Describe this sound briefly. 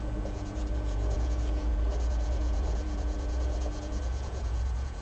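Prismacolor coloured pencil in Lavender rubbing back and forth on colouring-book paper, a steady run of quick shading strokes laying down a first layer of colour.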